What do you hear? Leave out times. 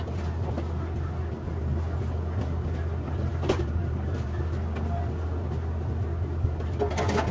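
Open gas burner running steadily under a naan on a wire grate.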